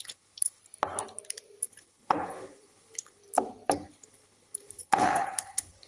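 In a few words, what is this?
stirring spoon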